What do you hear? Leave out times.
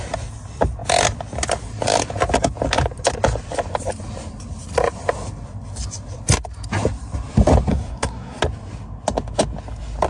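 Socket wrench ratcheting in quick runs of sharp clicks as an 8 mm bolt holding the blower motor is backed out, with a few handling knocks against the plastic housing.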